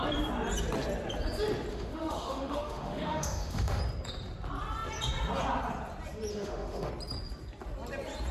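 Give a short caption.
Family-badminton rackets striking a shuttlecock during a rally, a few sharp hits echoing in a large gymnasium.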